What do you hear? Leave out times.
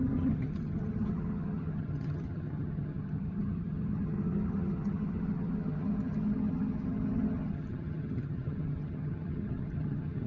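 Audi B5 S4's twin-turbo 2.7-litre V6 accelerating in the cabin, its engine note climbing slowly in four separate pulls with breaks between them, over a steady low road and engine rumble.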